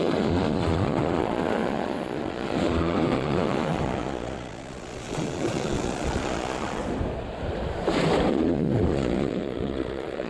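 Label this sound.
ocean surf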